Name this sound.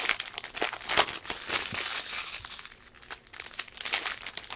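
card pack wrapper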